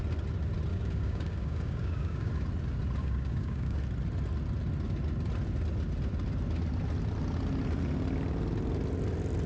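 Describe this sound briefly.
A motorcycle engine idling steadily close by.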